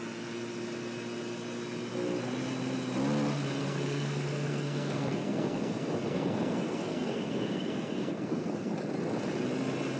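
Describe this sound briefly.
Quad (ATV) engine running as it is ridden over a dirt trail, its note shifting a few times as the throttle changes.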